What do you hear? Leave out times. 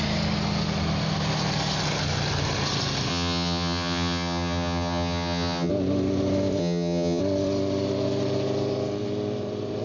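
Motorcycle engines as the bikes pass through a tight bend one after another, each engine's pitch rising and falling as it revs and accelerates out of the corner.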